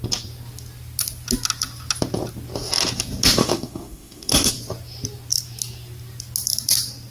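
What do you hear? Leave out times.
LEGO plates being handled and pressed together by hand: irregular sharp plastic clicks and short clatters, a few of them louder.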